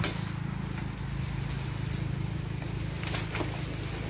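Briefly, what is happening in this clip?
A machete chopping at bamboo.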